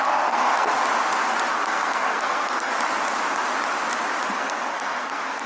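A large crowd applauding, the applause slowly dying down.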